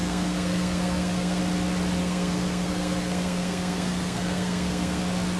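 Steady hiss with a constant low electrical hum and a few fainter steady tones above it, unchanging throughout: the background noise of a silent home-movie transfer, with no sound of the scene itself.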